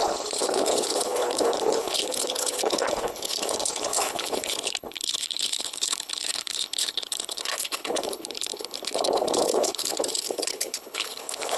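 Thin plastic bottles crinkling and crackling as they are handled and cut up, a run of quick, irregular clicks and crackles.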